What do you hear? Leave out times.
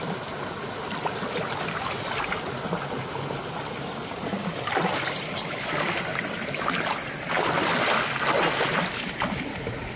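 Shallow stream running over rocks, with irregular splashing as a large fish is handled and rinsed in the water.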